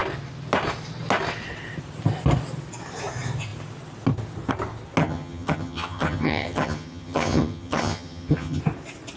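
Claw hammer striking nails driven through tyre rubber, bending the cut nail ends over against a sledgehammer held beneath as a backing anvil. Sharp blows at about two a second, with a short pause a little before the middle.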